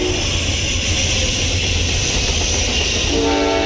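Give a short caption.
Passenger train's horn blowing long, long, short, long, the standard signal for a grade crossing, as the Amtrak train approaches with its silver bilevel cars. Under it runs the steady rumble of a double-stack freight train crossing the bridge overhead.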